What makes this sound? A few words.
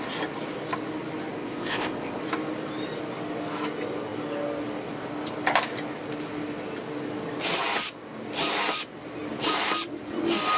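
power drill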